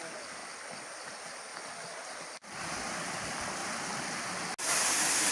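Rushing water of a waterfall, heard as a steady hiss in three cut clips that step up in loudness, the last and loudest about four and a half seconds in.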